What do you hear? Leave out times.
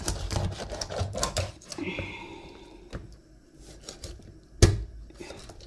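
Meat cleaver chopping a whole fish into pieces on a cutting board.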